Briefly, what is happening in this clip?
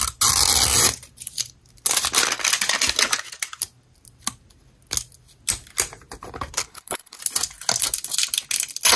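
Toy packaging being opened by hand: tearing and crinkling in several long bursts with pauses and a few sharp clicks between them.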